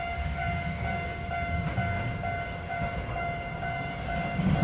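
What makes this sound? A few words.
crossing bell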